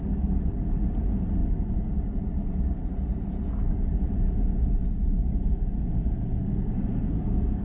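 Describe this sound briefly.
Steady road and engine noise inside a moving car.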